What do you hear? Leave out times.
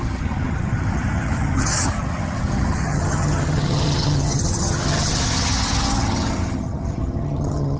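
The Auto Union Typ C's supercharged 6-litre V16 engine running and being revved, its pitch rising and falling several times. Two sharp cracks come in the later part.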